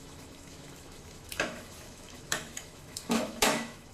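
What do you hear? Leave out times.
Mustard fish curry simmering in a pan on a gas stove, a steady low hiss and bubble.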